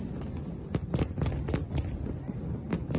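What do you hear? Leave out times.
Aerial fireworks display bursting in quick succession: clusters of sharp bangs over a continuous low rumble.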